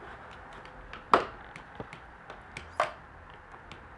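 Plastic Play-Doh tree mould being pushed down by hand: two sharp plastic knocks about a second and a half apart, with light clicking and tapping between.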